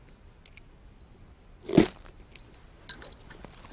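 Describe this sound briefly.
Dry twigs and bark crackling and rustling as they are handled, broken and laid for a fire.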